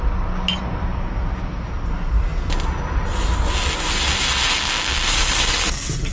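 Hot soldering iron sizzling on a fluxed came joint of a leaded glass panel as solder is melted in: a hiss that starts about two and a half seconds in and stops sharply about five and a half seconds in, followed by a few light clicks.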